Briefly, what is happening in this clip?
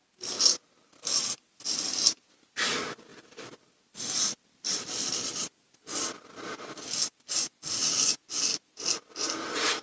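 Large straight razor scraping stubble through shaving lather on the chin and neck.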